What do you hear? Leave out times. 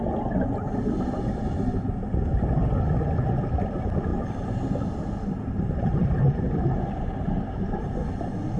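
Underwater recording of a scuba diver breathing through a regulator.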